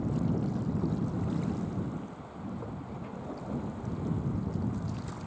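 Wind buffeting the microphone, a loud gusting rumble that eases about two seconds in, picks up again and drops away near the end.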